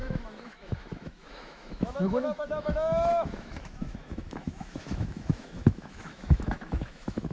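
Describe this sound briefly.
Footsteps crunching in deep snow, a string of irregular soft knocks.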